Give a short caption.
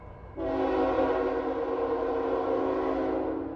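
Freight diesel locomotive's air horn sounding a several-note chord in repeated blasts for the grade crossing.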